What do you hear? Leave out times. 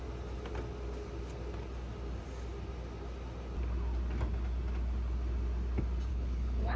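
Fleetwood Bounder motorhome's slide-out room moving out under its electric motor.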